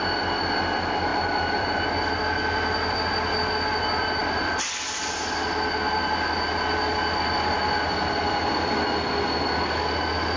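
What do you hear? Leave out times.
EMD GT26MC diesel-electric locomotive, with a 16-cylinder two-stroke diesel, moving slowly past close by. The engine's low pulsing rumble runs under a steady high-pitched whine.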